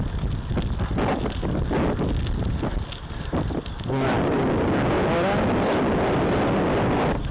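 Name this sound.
wind noise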